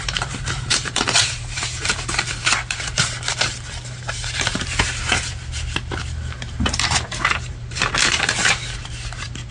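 Paper bills and a clear plastic binder pouch being handled: irregular rustling, crinkling and small taps, loudest about seven and a half seconds in, over a faint steady low hum.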